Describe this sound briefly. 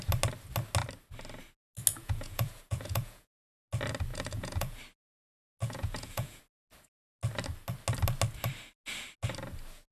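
Bursts of clicking and tapping on a computer mouse and keyboard, in clusters broken by short silent gaps.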